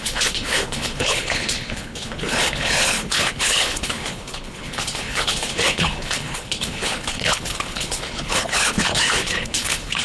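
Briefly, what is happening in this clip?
Cleaver slicing beef tripe on a wooden chopping block: irregular taps of the blade on the wood, with a soft scraping and rubbing as the blade draws through the tripe.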